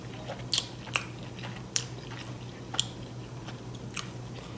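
Close-miked mouth sounds of a person chewing food: a few sharp, wet clicks and smacks, roughly one a second, over a faint low hum.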